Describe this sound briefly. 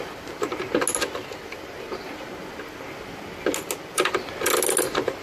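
Scattered clicks and small metallic rattles of a stubby screwdriver turning out the screws that hold a car's tail-light housing.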